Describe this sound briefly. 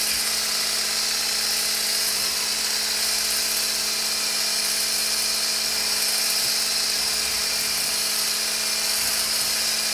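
Mueller electric hand blender with a whisk attachment running steadily at one speed, whipping a thin melted shea butter mixture in a stainless steel bowl: an even, high motor whir that doesn't change.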